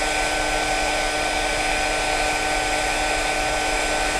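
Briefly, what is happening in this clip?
Steady hum of microsoldering bench equipment during the audio IC reflow: several constant tones over a faint even hiss, with no change throughout.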